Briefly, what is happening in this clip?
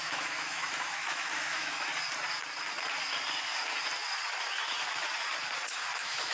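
Heavy rain falling on forest foliage: a dense, steady hiss with scattered sharp drip clicks, over a steady high-pitched whine.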